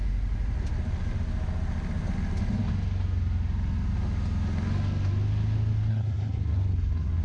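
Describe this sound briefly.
Kawasaki Teryx 4 side-by-side's V-twin engine running steadily as the machine drives along a dirt trail, heard from inside the cab.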